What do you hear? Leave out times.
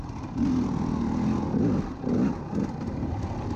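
A motor vehicle engine running, its revs rising and falling.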